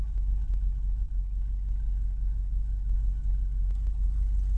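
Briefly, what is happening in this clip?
A 1978 Ford camper van's engine idling steadily.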